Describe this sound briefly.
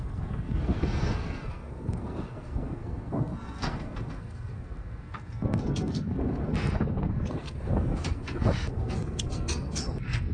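Wind rumbling on the microphone, with scattered short metallic clicks and clanks of hand tools and climbing gear against the steel tower and dish mount.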